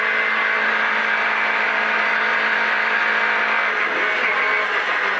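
Renault Twingo R2 rally car's 1.6-litre four-cylinder engine heard from inside the cabin, held at steady high revs in fifth gear on a flat-out straight, with road and wind noise. About three and a half seconds in, the steady engine note wavers and breaks up.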